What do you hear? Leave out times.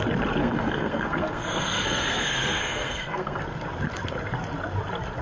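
Scuba regulator breathing underwater.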